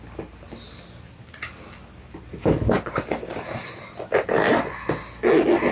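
Zipper of a hard-shell Nintendo Switch carrying case being pulled shut in a few short, scratchy runs, starting about three seconds in, mixed with handling of the case.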